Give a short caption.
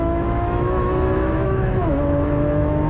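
Porsche Cayman GT4's flat-six engine heard from inside the cabin at full track pace, its pitch climbing steadily under acceleration and dropping sharply at each upshift of the manual gearbox.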